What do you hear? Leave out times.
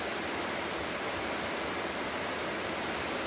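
Heavy rain pouring onto leaves and a paved yard, a dense, even hiss that holds steady without a break.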